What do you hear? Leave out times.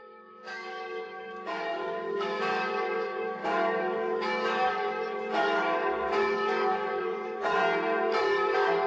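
Church bells ringing a peal.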